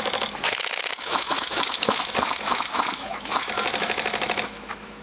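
Airsoft electric guns firing full-auto bursts: a fast, even clatter of shots with a short break about half a second in, tailing off near the end.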